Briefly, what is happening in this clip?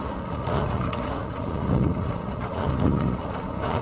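Riding noise from a moving road bicycle heard through a handlebar-mounted GoPro Hero 2: a steady rumble of tyres and bike on the road.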